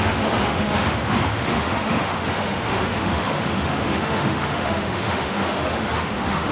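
Covered hopper cars of a freight grain train rolling past, their steel wheels rumbling and clicking on the rails.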